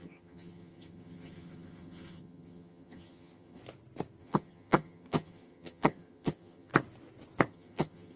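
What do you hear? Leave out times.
Machete chopping green leaf stalks against a wooden board.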